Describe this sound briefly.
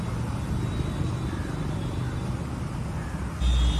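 Road traffic noise: a steady low rumble of passing vehicles.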